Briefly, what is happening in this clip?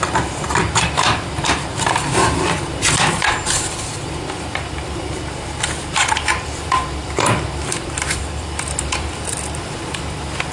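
Hard plastic toy casing parts being handled and fitted together: irregular clicks, taps and knocks of plastic on plastic, some louder snaps among them.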